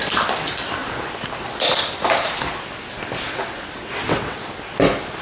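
A Lhasa Apso in a plastic cone collar moving about, making a run of irregular knocks and short scrapes as the cone bumps and drags against the floor and rug. A louder scrape comes about one and a half seconds in, and a sharp knock near the end.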